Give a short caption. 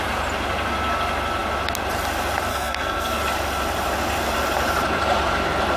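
Diesel locomotive hauling a passenger train, its engine running steadily at a distance.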